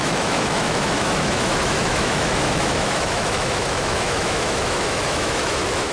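Ares I-X solid rocket motor roaring steadily during liftoff and ascent, a dense rumbling rush with no tone in it, easing slightly near the end.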